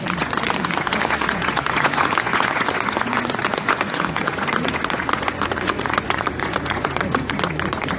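Crowd applauding: many hands clapping, thickening about half a second in and then holding steady.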